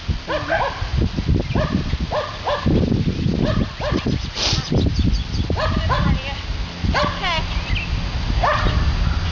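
Short, pitched barks repeated in quick groups over the low thuds of a horse's hooves trotting on arena sand.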